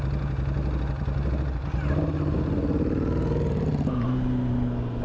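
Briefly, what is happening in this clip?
Kawasaki ZX-10R's inline-four engine running, heard from the saddle.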